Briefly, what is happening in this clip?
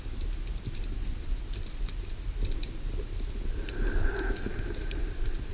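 Underwater ambience picked up by a camera in a waterproof housing: a low, muffled water rumble with faint clicks and crackles.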